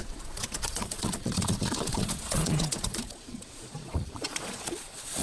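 Irregular clicks and knocks of handling aboard a small fishing boat, dense for the first few seconds and then thinning out.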